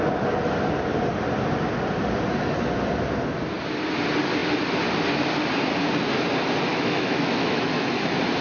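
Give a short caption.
Jet engines of an Airbus A380-861, four Engine Alliance GP7200 turbofans, running during the landing rollout: a steady roar with a faint held hum that drifts slightly lower.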